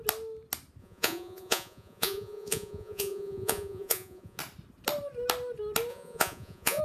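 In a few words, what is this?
clapping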